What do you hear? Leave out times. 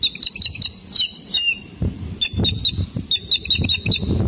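Rapid, high-pitched peeping of hawk nestlings begging while the adult feeds them at the nest, in quick runs that stop and start throughout.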